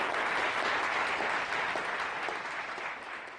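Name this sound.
applause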